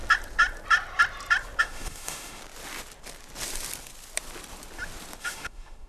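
A run of about seven turkey yelps, evenly spaced over the first two seconds, followed by a few seconds of rougher, noisier sound with a couple of short notes.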